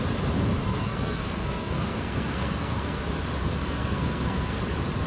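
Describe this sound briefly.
Steady low rumble of distant city traffic.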